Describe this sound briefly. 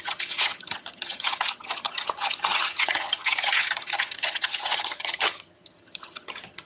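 Plastic wrapper of a Nesquik chocolate bar being torn open and crinkled by hand.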